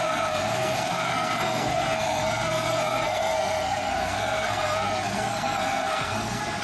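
1986 Lincoln Town Car's V8 running low as the car rolls slowly on its air suspension, with a steady high squeal over it, like tyres scrubbing on concrete as it turns with one front wheel lifted.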